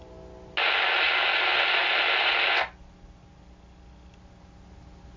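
Baofeng UV-5R5 handheld radio on a railroad channel, opening up with a burst of static and no voice. The hiss starts sharply about half a second in, lasts about two seconds, then cuts off. Another burst begins at the very end.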